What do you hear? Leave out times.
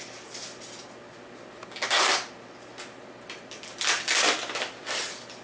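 Green husks being torn and stripped off ears of fresh sweet corn by hand: crackling rips in short bursts.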